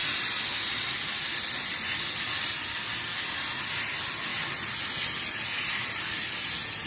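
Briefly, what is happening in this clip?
Kasry CNC table plasma cutter.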